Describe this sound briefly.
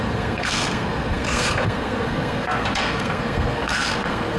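Ratchet wrench tightening the nut on an exhaust-pipe clamp.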